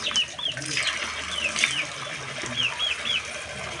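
Small birds chirping: short, high notes that bend down in pitch, in quick groups of two or three, repeating every second or so.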